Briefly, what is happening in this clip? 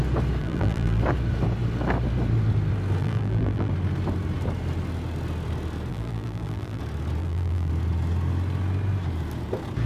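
Engine of a Polaris off-road utility vehicle running as it drives, heard from inside the open cab.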